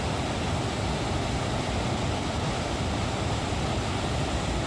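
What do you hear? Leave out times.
Muddy floodwater rushing down a rocky gully and pouring over a cliff as a waterfall: a steady, dense rush of water with no pauses.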